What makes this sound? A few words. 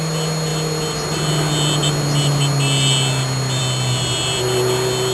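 vehicle engine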